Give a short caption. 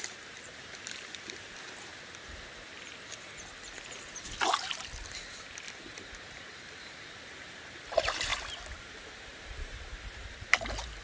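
Large farmed fish, salmon and rainbow trout, splashing and sloshing at the surface of a pond as they take feed: a few separate splashes at uneven intervals.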